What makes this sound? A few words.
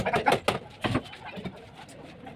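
hammer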